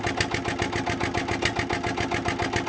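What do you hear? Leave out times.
Petter AVA1 single-cylinder air-cooled diesel stationary engine running steadily with a rapid, even firing beat.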